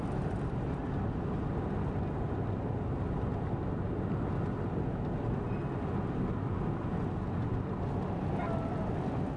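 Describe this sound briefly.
Steady low rushing noise inside a car cabin, even throughout.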